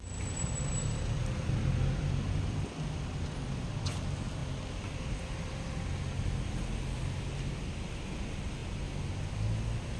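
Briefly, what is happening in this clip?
Low, uneven rumble of a car rolling slowly with its engine running, heard from inside the cabin.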